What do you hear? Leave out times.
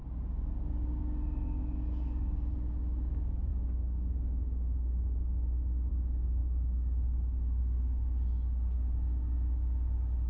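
Ferry's engines running with a steady, even low rumble and a faint hum over it.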